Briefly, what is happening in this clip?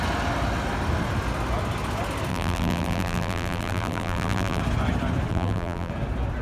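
Busy outdoor ambience: many people talking in the background over a steady low rumble of engines, with a few brief louder swells.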